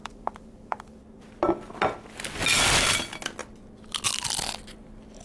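Crisp Doritos tortilla chips being bitten and chewed: a few sharp snaps in the first two seconds, then two loud crunches, one past the middle and one near the end.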